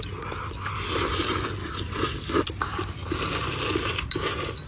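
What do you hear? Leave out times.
Two people eating noodle soup close to the microphone: chewing, with sharp clicks and scrapes of chopsticks against the bowls scattered irregularly throughout.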